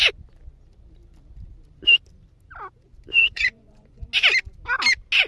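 Grey francolin (teetar) giving short, high calls: a few spaced out at first, then several in quick succession near the end.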